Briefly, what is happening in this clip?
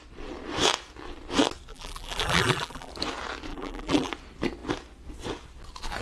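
Close-miked biting and chewing of frozen shaved ice, a dense run of crisp crunches.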